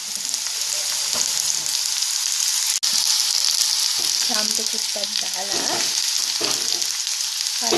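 Hot oil sizzling and crackling with small pops as onions, garlic, green chillies, rampe (pandan) and curry leaves fry in a pot for a curry tempering. The sizzle swells for a moment about three and a half seconds in, as the leaves go in.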